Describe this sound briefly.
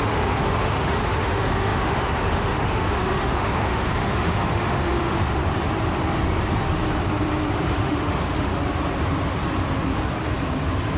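Alstom NS-93 rubber-tyred metro train heard from inside the car while running between stations.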